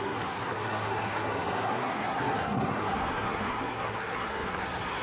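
Steady outdoor road-traffic rumble that swells slightly, with a faint steady hum underneath. A single low thump about two seconds in.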